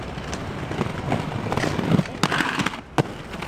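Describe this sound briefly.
Aggressive inline skates rolling and clattering on concrete, with several sharp knocks.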